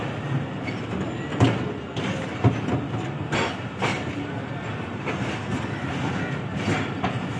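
Passenger train coach rolling slowly along the track: a steady rumble of the running gear with several sharp clacks from the wheels.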